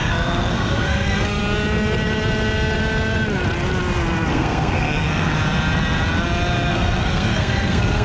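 IAME X30 125cc two-stroke kart engine at racing speed, heard from onboard. Its pitch climbs steadily, drops sharply about three and a half seconds in as the driver lifts off for a corner, then climbs again as he accelerates out.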